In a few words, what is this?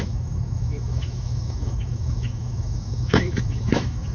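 foam sword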